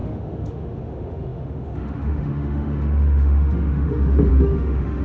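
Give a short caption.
Steady rumble of a subway train running, heard from inside the carriage.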